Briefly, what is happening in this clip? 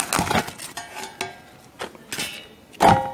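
Plastic film of a meat pack crinkling and tearing as it is peeled open and the meat pulled out.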